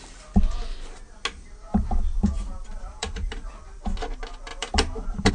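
Typing on a computer keyboard: irregular key clicks, a few at a time with short pauses between them.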